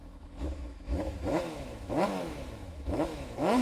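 Honda CBR600RR's 599 cc inline-four engine revved with several quick throttle blips while the bike stands still, each rev rising sharply and falling back toward idle.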